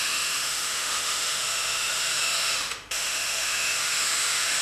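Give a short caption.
Cordless drill spinning a homemade foam polishing pad on a wooden disc, buffing wax onto a wooden shelf.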